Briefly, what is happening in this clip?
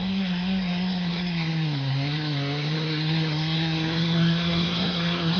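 Turbocharged diesel pickup engine held at high revs under full load as it pulls a weight-transfer sled.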